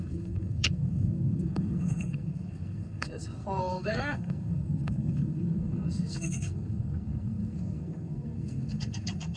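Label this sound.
goat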